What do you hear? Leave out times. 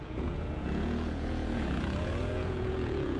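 Small go-kart engine running under load.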